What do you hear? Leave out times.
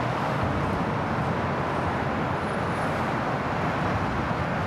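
Steady road traffic noise, a continuous rush of passing vehicles from the highway overpass overhead.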